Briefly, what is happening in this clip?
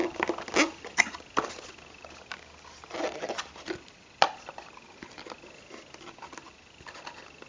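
Cardboard packaging being handled and unfolded: scattered light scrapes, rustles and taps of card against card and the tabletop, with a few sharper knocks.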